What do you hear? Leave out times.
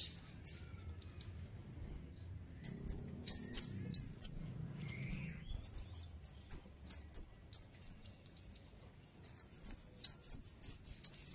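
Scarlet-headed flowerpecker calling: runs of quick, high, thin notes, each sweeping downward, broken by short pauses.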